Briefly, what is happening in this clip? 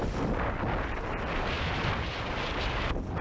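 Wind buffeting the microphone of a body-worn camera while skiing across snow, a heavy, uneven rumble, with surges of hiss from skis sliding over the snow crust.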